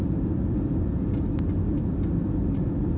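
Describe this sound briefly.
Steady drone of an airliner's turbofan engines and airflow heard inside the cabin near the wing, on descent.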